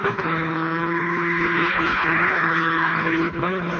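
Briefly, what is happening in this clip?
A 1977 sedan's engine held at high revs, its pitch wavering up and down as the throttle is worked, with tyres squealing through the slides of a drift.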